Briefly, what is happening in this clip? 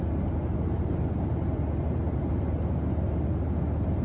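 Steady cabin noise of a Boeing 737-900ER in flight: the deep, even rumble of its CFM56-7B turbofans and airflow past the fuselage, unchanging throughout.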